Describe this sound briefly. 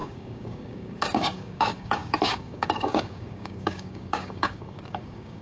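A metal spoon stirring and scraping Spam chunks in a metal canteen cup, making irregular clinks and scrapes against the cup, some in quick clusters.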